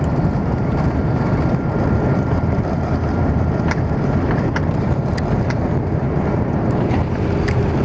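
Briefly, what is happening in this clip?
Airbus A330 cabin noise during the takeoff roll: a steady, loud rumble from the engines and runway, with a few light clicks.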